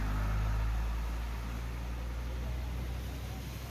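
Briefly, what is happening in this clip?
Low drone of vehicle engines as trucks and a minivan drive slowly through floodwater on the road.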